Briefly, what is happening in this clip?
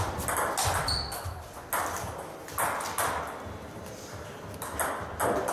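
Table tennis balls clicking off bats and tabletops in rallies on two tables at once, an irregular run of sharp knocks in a hall.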